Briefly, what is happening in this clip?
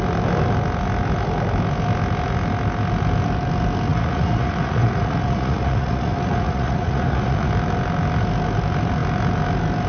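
TTC Bombardier T1 subway train running through a tunnel: a steady low rumble of wheels on rail with a constant whine held at one pitch throughout.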